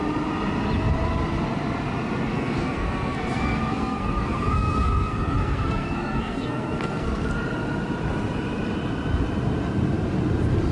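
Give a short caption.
Munich S-Bahn class 423 electric multiple unit accelerating away from a station stop.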